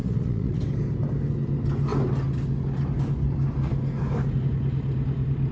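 Farm tractor's diesel engine idling steadily with an even low hum, heard from inside its cab.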